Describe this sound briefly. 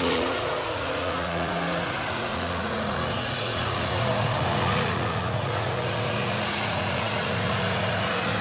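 A truck's engine held at high revs during a burnout, its spinning rear tyres hissing and squealing on the pavement.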